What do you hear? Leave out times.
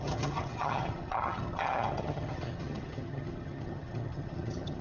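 A lime half squeezed by hand over a small glass bowl.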